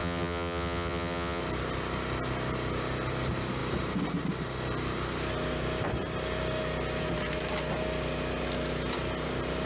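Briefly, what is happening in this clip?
Small firewood processor's engine running steadily, with sharp knocks and cracks of wood over it.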